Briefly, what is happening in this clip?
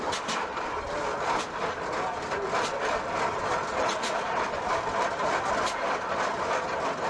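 Early Hart-Parr tractor's engine running slowly, its exhaust firing in sharp pops at irregular gaps, over a steady dense noise.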